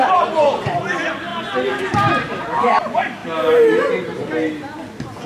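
Several indistinct voices talking and calling over one another, with a short sharp knock about three seconds in.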